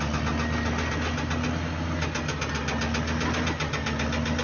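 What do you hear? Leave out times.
Diesel engines of a Caterpillar bulldozer and excavators running steadily under work.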